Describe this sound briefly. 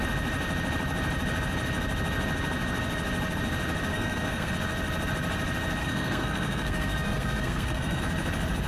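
Bell helicopter's engine and main rotor running steadily, heard from inside the cockpit, a constant mechanical drone with a steady whine over a low rumble.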